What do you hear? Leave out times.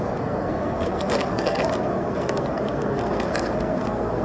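Steady vehicle running noise, with faint scattered clicks and ticks throughout.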